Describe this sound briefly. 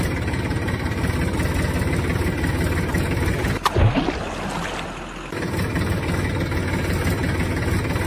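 Tractor engine running steadily.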